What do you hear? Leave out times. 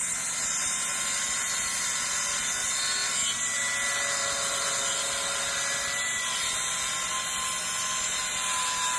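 Circular saw on its stock blade, cutting slowly through a hard, dry hardwood board.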